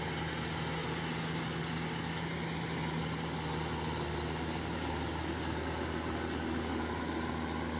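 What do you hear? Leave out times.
Kubota DC-105X combine harvester's diesel engine running steadily under load as the machine cuts rice, a deep even hum with the rattle of its working machinery.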